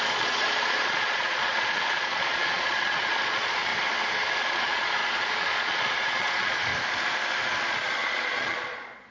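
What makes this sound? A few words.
milling machine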